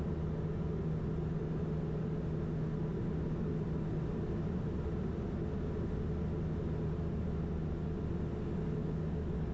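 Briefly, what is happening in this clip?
Rockwell Turbo Commander 690B twin turboprop in flight: its Garrett TPE331-10 engines and propellers make a loud, steady drone with a constant low hum that does not change.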